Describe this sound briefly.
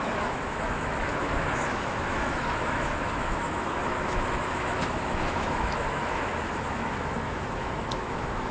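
Steady road-traffic noise at an even level, with a heavy low rumble.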